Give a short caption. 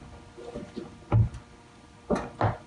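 Scattered plastic clicks and knocks as wire connectors are worked loose and unplugged inside a washing machine cabinet. A few single clicks come early.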